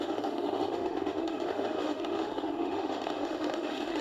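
Steady roar of a Soyuz rocket's first-stage engines during ascent, shortly after liftoff.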